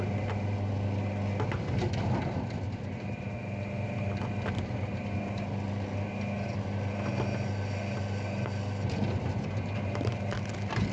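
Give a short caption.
Homemade electric mini excavator's hydraulic power unit running with a steady hum and a higher whine that comes and goes as it works, while its root ripper tears roots out of the soil around a stump.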